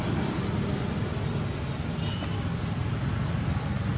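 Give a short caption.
A steady low engine rumble, like a motor vehicle running, with an even hiss above it.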